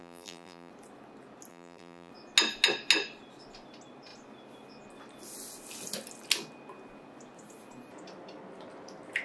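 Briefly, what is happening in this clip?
A utensil stirring a wet spice-and-oil marinade in a glass bowl, with scattered small clicks and scrapes.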